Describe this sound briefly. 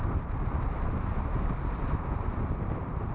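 Steady wind noise on the microphone of a paraglider pilot's camera, a low rushing blast from the airflow of flight that stays at an even level with slight surges.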